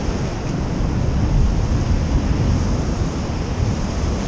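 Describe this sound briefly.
Heavy sea surf breaking and foaming over shoreline rocks, with wind buffeting the microphone in irregular low gusts.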